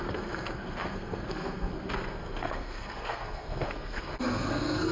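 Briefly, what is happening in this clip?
Rain and splashing water with scattered sharp ticks, under the faint whine of a 1/10-scale RC crawler's 540 brushed electric motor.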